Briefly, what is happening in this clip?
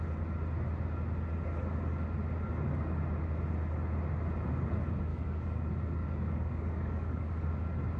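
Steady car cabin noise at freeway speed: road and tyre rumble with a constant low hum, unchanging throughout.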